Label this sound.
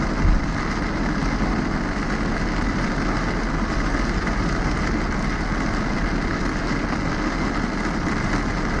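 rain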